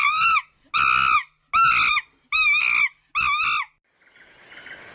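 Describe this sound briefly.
Several animal calls in turn.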